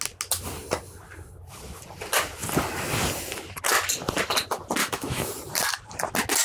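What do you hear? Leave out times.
AR-15 rifles worked through a double-feed clearance drill: a dense run of sharp metallic clicks and clacks as magazines are stripped out and reinserted, charging handles racked and bolts slammed forward.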